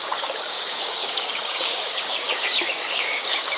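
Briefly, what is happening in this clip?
Nature ambience: birds chirping over a steady hiss like running water.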